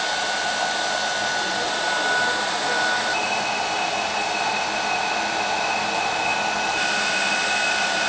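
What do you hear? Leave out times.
Hydraulic pump of a JX F1650 RC truck crane running steadily with a whining hum while the boom is worked.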